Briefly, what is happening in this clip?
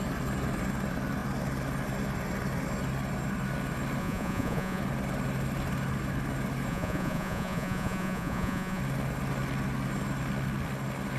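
Airbus H125 (AS350 B3e) helicopter running steadily on the ground: its Arriel 2D turboshaft and three-blade main rotor make a loud, even hum with steady tones and no change in pitch.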